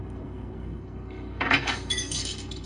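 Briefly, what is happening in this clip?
Wire whisk scraping rapidly and steadily against the bottom of a nonstick saucepan, stirring butter cubes in lemon juice.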